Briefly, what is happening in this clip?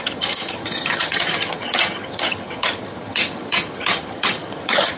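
Pliers and a screwdriver chipping and prying at a slab of cooled thermite slag on a firebrick mold.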